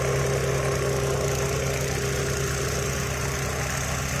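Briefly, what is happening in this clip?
Small single-cylinder petrol engine of a portable rail drilling machine running steadily as it drives the drill bit into the rail. Its tone changes abruptly a few times.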